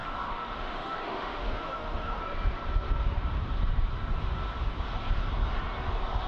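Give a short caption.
Airbus A321neo's Pratt & Whitney geared turbofan engines running at taxi thrust.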